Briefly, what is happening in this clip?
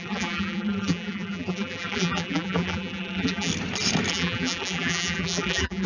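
Hand tools and metal parts clicking, scraping and rattling at a BMW E46's fuel pump access cover as it is worked loose and lifted off, in many short sharp taps over a steady low hum.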